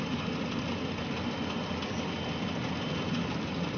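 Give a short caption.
Yanmar rice combine harvester's diesel engine and threshing machinery running steadily as it cuts rice, a continuous mechanical drone.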